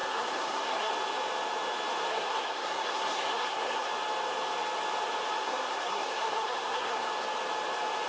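Paint booth ventilation fans running: a steady hiss of moving air with a constant whine in it, unchanged throughout.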